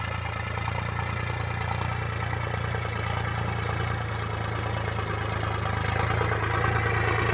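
Mahindra 405 Yuvo Tech Plus tractor's 40 hp diesel engine running steadily under load, pulling a disc plough. It grows louder over the last few seconds as the tractor comes closer.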